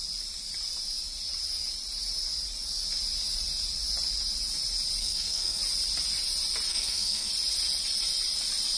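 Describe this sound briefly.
Insect chorus.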